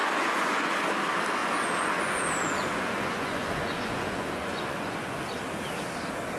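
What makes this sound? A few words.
traffic noise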